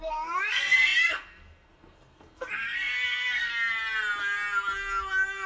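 A cat giving two long, drawn-out meows. The first rises in pitch and breaks off about a second in. The second starts near the middle, is held for about three seconds and sinks a little toward the end.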